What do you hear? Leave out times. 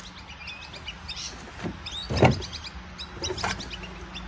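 A few clunks of objects being handled and set down.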